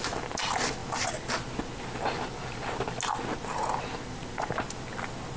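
Ice being bitten and chewed in the mouth: irregular sharp crunches, with loud cracks about half a second in, near the middle and near the end.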